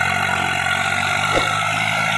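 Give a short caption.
Eicher 480 diesel tractor engine working hard under load as the tractor and its loaded trailer strain in deep mud. The engine note rises and sags with the throttle and changes abruptly a few times.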